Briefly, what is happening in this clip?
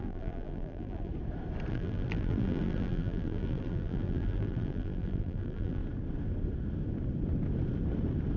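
Wind buffeting the microphone of a camera on a paraglider in flight: a loud, continuous low rumble that swells and eases.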